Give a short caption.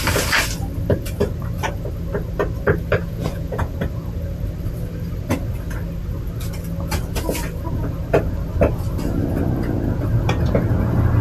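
Backyard hens pecking and scratching in a coop: scattered light ticks and taps.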